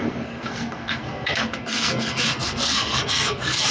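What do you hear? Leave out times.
Steel truck leaf-spring leaves scraping against each other and the anvil as they are slid and shifted by hand.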